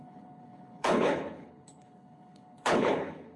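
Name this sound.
gunshot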